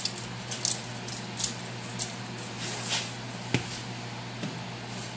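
Seasoning shaken from a shaker bottle onto fish fillets on aluminium foil: faint scattered rattling ticks over a steady low hum, then a single sharp knock about three and a half seconds in as a container is set down on the stone counter.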